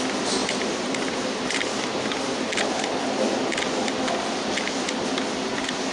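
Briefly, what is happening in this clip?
Footsteps walking along the concrete floor of a sewer tunnel.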